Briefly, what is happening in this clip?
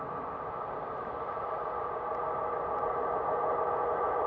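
A DR class 242 (E 42) electric locomotive hauling passenger coaches approaches, its running noise on the rails growing steadily louder, with a steady whine of several tones over it.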